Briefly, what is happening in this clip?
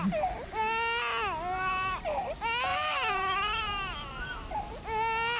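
A baby crying: a string of high, wavering wails, one after another with short breaths between.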